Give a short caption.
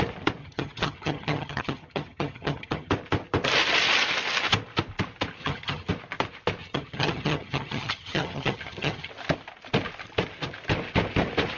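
Rapid, continuous crashing, crunching and slamming as fast food and tortilla chips are smashed and flung across a table by hand.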